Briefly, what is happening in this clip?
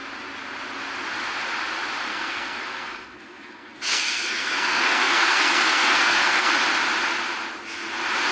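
Tipper semi-trailer dumping its load off the raised bed, with the truck's engine running under a loud rushing hiss of the material sliding out.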